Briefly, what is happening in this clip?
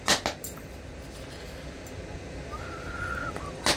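Flint knapping with an antler punch.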